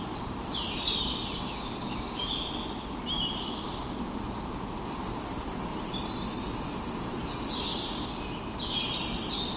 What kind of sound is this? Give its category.
Soundscapes > Nature